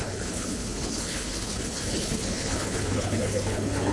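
Indoor shopping-mall food-court ambience: a steady low hum with faint voices of passers-by.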